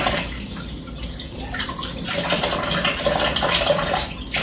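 Kitchen faucet running onto a cured goose breast held in the stream, water splashing into the sink as the meat is rubbed clean of its cure. The splashing thins for a moment near the start, then fills back in.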